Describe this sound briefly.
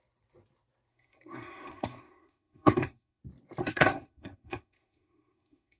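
Hand tools and metal turntable motor parts being handled.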